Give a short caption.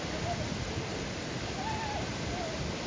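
Steady rush of a small waterfall pouring through a stone wall and splashing into a pool, a constant even roar of falling water. Faint voices come through it now and then.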